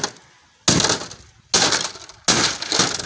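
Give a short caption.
A metal tool struck hard into the plastic back casing of an old LED TV.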